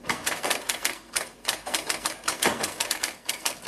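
Typewriter being typed on: a quick run of key strikes, about five a second, starting a moment in.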